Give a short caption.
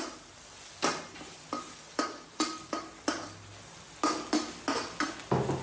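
Metal spatula stirring chopped garlic in a non-stick wok.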